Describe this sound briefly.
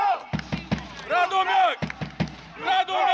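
Voices shouting across a football pitch during play: loud calls.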